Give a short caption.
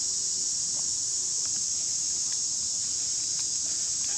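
A steady, high-pitched drone of forest insects, the loudest sound throughout.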